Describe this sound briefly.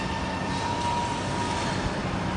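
Steady machinery noise on a metal fabrication shop floor, with a steady high whine running through it.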